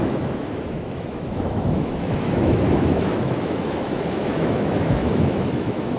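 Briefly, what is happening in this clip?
Rushing wind and surf noise with wind buffeting the microphone.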